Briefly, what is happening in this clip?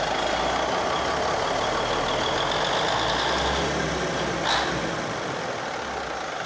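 Cummins 220 inline-six diesel in a vintage Atkinson truck running steadily at idle on its first start, with two sharp clicks.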